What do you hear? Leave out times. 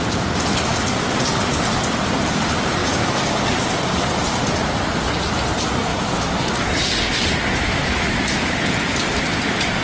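Steady rain falling.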